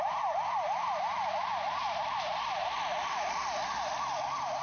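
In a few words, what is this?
ambulance siren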